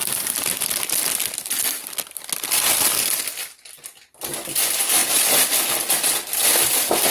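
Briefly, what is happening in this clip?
Crunchy dry cereal being eaten and handled: long stretches of loud crunching and rustling.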